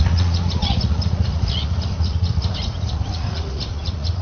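Birds chirping in many short, quick notes, several a second, over a steady low rumble.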